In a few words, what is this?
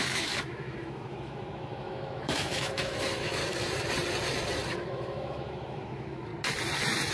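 welding arc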